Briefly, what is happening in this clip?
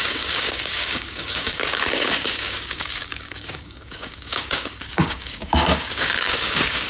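Plastic bubble wrap crinkling and rustling in irregular bursts as hands unwrap a bundled package.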